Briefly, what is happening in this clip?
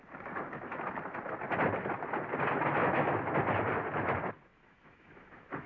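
Horses galloping and pulling a wagon: a dense clatter of hoofbeats and rattling wheels.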